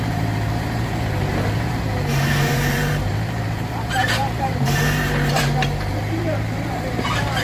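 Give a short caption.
Mini excavator's diesel engine running, its note stepping up and down as the hydraulics take the load of the log grapple lifting and swinging logs, with a few knocks of logs.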